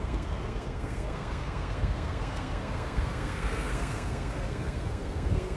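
Steady low rumble of street traffic, an even outdoor urban noise with no single event standing out.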